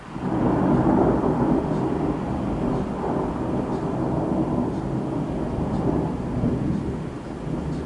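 Thunder: a sudden loud crack about half a second in that rolls on as a long, deep rumble, slowly dying away.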